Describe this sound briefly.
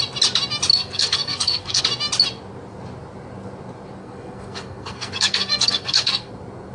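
Zebra finch singing.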